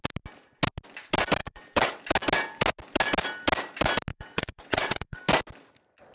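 Canik TTI Combat 9mm pistol fired in a rapid, uneven string of shots, with steel plates and targets clanging and ringing as they are hit. The string stops shortly before the end.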